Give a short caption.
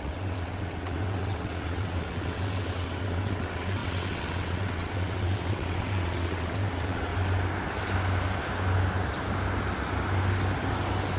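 Rice combine harvesters working a paddy field.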